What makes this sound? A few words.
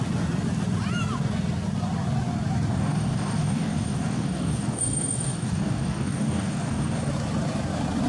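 traffic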